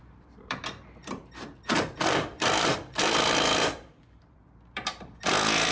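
Cordless impact tool snugging down the bolts of a rear engine-mount bracket. It goes in a few short taps, then several longer hammering runs, the longest lasting under a second.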